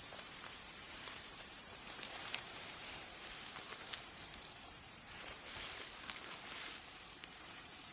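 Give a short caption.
Mosquitoes whining close around the microphone.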